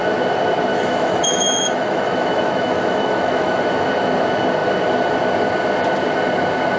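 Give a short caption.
Steady rumble and hiss of a Boeing 737-700 airliner cabin.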